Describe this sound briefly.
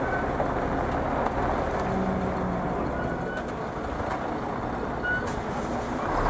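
Heavy four-axle dump truck's diesel engine running steadily as the truck pulls out and turns slowly onto the road, with a few faint brief whistles over the rumble.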